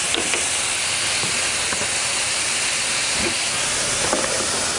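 Cut-up Italian sausage sizzling steadily in a frying pan, an even high hiss, with a few faint clicks of bread pieces being set on a metal baking pan.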